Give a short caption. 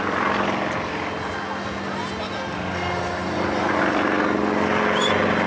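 A single-engine propeller aerobatic plane flying a display overhead.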